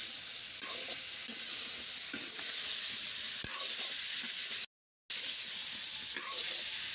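Pork pieces frying in oil in a kadai, a steady sizzle, with a spatula scraping and clicking against the pan as they are stirred; the pork is being fried with only salt and turmeric to render out its fat. The sound drops out briefly about four and a half seconds in.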